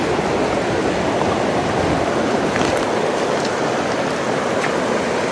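A mountain river rushing steadily over rocks, with a few faint footsteps on the dirt path.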